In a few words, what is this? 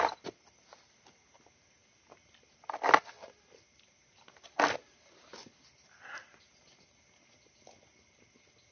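skateboard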